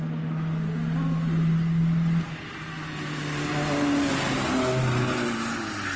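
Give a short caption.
Volkswagen Lupo hill-climb car driving hard up the course.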